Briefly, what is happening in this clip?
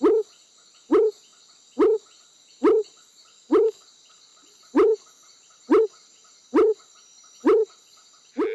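A large frog calling.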